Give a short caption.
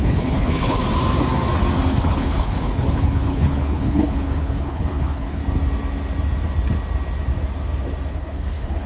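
CrossCountry diesel multiple unit trains running through the station.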